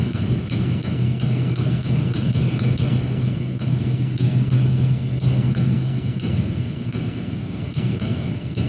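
Computer mouse button clicking in irregular runs, about two to three clicks a second, as brush strokes are dabbed on while editing a photo. A faint low hum sits underneath and fades out about two-thirds of the way through.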